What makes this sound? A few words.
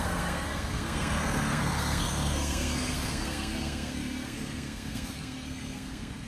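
rumble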